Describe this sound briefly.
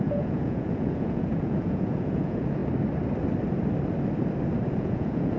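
Kawasaki Vulcan S 650 parallel-twin motorcycle cruising at a steady highway speed: a continuous rush of wind on the microphone with the engine and road noise underneath, unchanging throughout.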